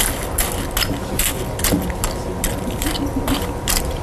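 Loud chewing of crunchy food close to the microphone: a steady run of sharp crunches, about two and a half a second.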